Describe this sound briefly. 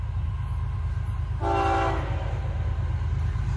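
Florida East Coast Railway freight train approaching with its diesel locomotives rumbling, growing louder as it nears.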